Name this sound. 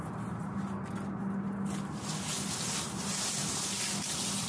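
footsteps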